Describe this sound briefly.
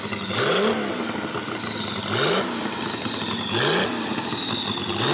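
Porsche 935 Kremer K3's twin-turbo flat-six revved repeatedly by hand at the throttle linkage.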